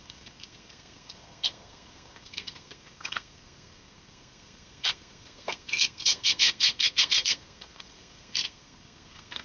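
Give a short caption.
Ratchet wrench clicking while spark plugs are screwed into a tractor engine: scattered clicks and taps.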